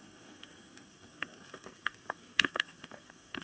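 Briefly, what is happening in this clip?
Scattered light clicks and crinkles of a tent's oilcloth floor being handled.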